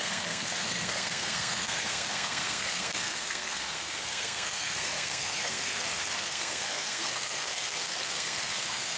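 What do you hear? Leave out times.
Thin waterfall trickling and splashing down a rock face, a steady rushing of water.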